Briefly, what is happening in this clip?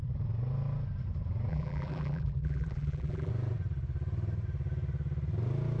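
Polaris RZR side-by-side engine revving up and dropping back over and over.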